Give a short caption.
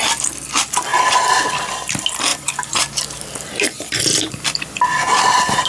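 Close-miked eating of ramen and kimchi: chewing, with chopsticks and a spoon clicking against a saucepan and a glass container. Ramen broth is slurped from a spoon several times.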